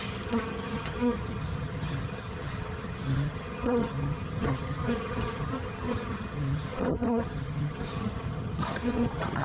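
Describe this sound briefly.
Honeybees buzzing in a steady drone around an opened beehive being worked for honey.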